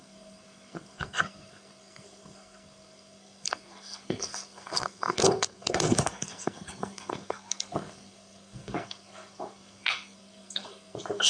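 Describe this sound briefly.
Scattered clicks and knocks from handling a plastic gold pan and the phone filming it.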